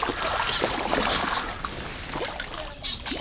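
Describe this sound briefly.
Fish splashing and slurping at the surface of a pond, a continuous patter of many small splashes and water clicks.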